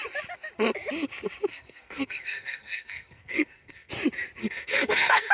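Short voiced calls and laughter, with water splashing and sloshing as people wade through shallow floodwater handling a bicycle.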